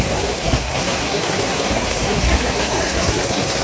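Small spring-fed mountain stream running steadily, an even rush of flowing water.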